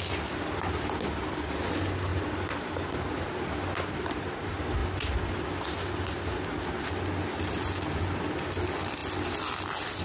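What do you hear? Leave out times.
Plastic packaging and bubble wrap crinkling and rustling as a jewelry parcel is unwrapped by hand.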